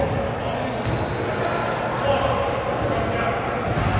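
Live basketball game sound in a gym hall: a ball dribbled on the hardwood court, with indistinct voices of players and spectators echoing in the hall.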